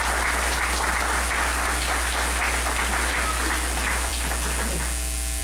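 Audience applauding, dying away about five seconds in and leaving a steady electrical hum.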